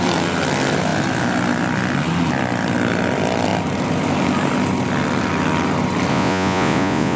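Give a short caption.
Several 140cc pit bike engines racing, revving up and down over one another as the bikes ride the dirt track.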